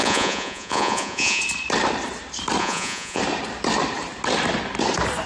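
Tennis balls struck by rackets and bouncing on an indoor hard court: about nine sharp pops, each with a short echo off the hall walls. A brief high squeak comes about a second in, and the sound cuts off suddenly just before the end.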